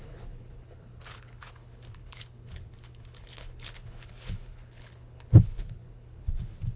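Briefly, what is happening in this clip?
Baseball cards being handled and flipped through by hand.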